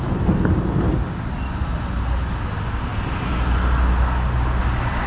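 Roadside traffic noise, with a vehicle's low engine rumble growing louder from about halfway through.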